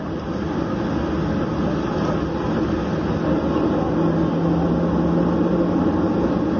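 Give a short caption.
Cabin noise of a Boeing 737 taxiing.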